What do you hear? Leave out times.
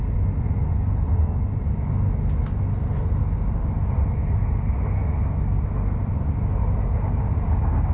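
Cabin noise of a Bangkok Airport Rail Link electric train running at speed along the elevated viaduct: a steady low rumble of wheels and running gear.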